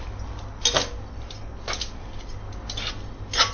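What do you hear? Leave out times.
Stainless steel tongs clicking against a glass mixing bowl while tossing glass noodles in sauce: a string of sharp, irregular clicks.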